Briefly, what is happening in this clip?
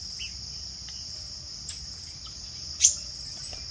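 Steady high-pitched chorus of forest insects, with brief sharp bird calls scattered through.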